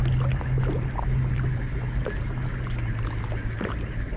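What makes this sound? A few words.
engine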